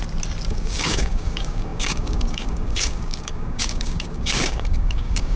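Dry kindling twigs crackling and snapping: sharp snaps about once a second with fainter ticks in between.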